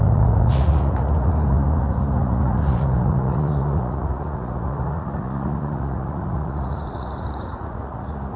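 Woodland ambience: a low, steady rumble that fades away over several seconds, with a few faint high bird chirps and a short rapid trill about seven seconds in.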